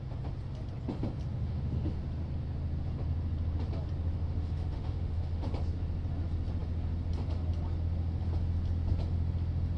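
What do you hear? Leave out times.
Isumi Railway 200-series railbus's underfloor diesel engine idling while the car stands at a station, a steady low drone with scattered knocks.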